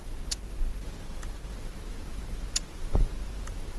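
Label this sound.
mouse click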